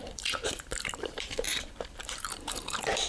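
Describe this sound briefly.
Close-miked eating sounds: wet chewing and crunching bites of a seafood boil in sauce, eating mussels and biting into corn on the cob.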